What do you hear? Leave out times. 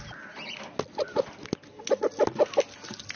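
Chickens clucking.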